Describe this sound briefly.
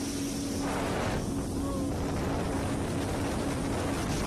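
Yamaha WaveRunner jet ski engine running steadily at speed, a constant drone, under the rush of spray and wind on the microphone.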